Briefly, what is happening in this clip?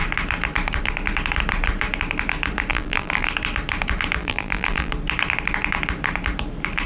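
Fast, continuous typing on an Akko ACR 68 Pro mechanical keyboard, its clear acrylic case fitted with WS Heavy Tactile switches: a dense stream of key clacks, broken by a few brief pauses.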